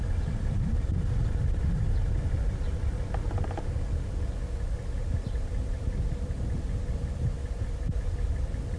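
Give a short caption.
1974 Ford 7000 truck's eight-cylinder diesel engine running as the truck drives, a steady low rumble with a few short knocks and clicks over it.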